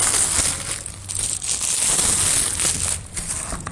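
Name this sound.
plastic bag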